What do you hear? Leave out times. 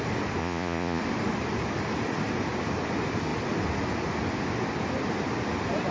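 The Rhine Falls rushing.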